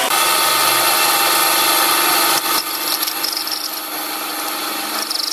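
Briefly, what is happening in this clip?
Bench drill press motor running steadily while a twist drill bit bores into steel angle iron.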